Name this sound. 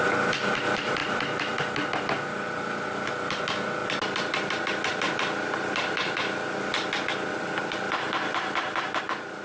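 machine and knocking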